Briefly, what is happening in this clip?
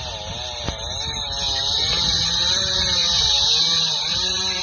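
Chainsaw running throughout.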